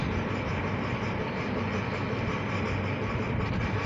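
A steady low mechanical hum with a hiss over it, even throughout.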